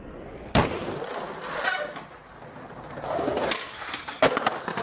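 Skateboard on concrete: wheels rolling, then a sharp, loud clack of the board under a second in, followed by clatter and a run of knocks, the loudest near the end.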